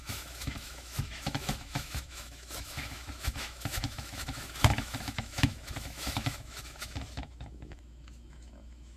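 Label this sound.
paper towel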